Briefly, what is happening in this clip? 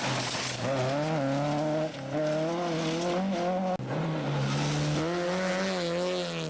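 Rally cars at full throttle on a gravel stage, one after another. The engines rev high, their pitch climbing through the gears and dropping sharply on shifts and lifts, over the hiss of tyres on loose gravel.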